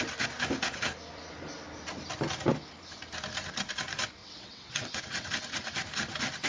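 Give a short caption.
Zucchini being grated on a stainless-steel box grater into a glass bowl.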